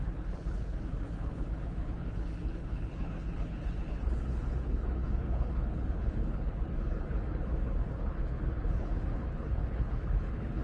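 Steady low drone and rumble of a large moored car ferry's machinery running at the berth, close up beside the hull.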